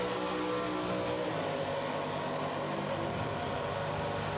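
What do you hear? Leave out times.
Naturally aspirated drag race cars launching off the line at full throttle and accelerating down the strip.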